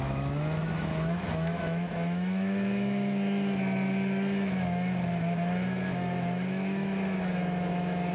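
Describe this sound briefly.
1990 Arctic Cat Jag snowmobile's two-stroke engine running under way.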